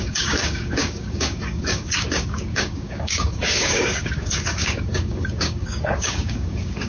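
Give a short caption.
Close-miked chewing of rice and curry: a string of wet mouth clicks and lip smacks at an irregular pace, a few of them louder.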